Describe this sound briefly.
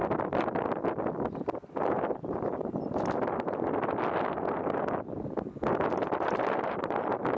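Wind buffeting the camera microphone.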